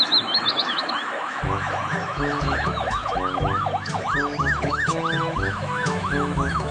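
Ambulance siren sounding as it passes in traffic. It gives a fast high warble at first, then a yelp that rises and falls about three times a second.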